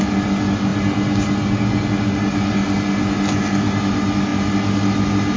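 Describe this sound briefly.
About 30-year-old Carrier split-system outdoor condensing unit running in cooling: a steady hum from the compressor and condenser fan, with two strong low tones.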